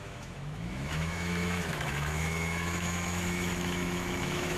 Ambient Ciutat Nit Plasa Mons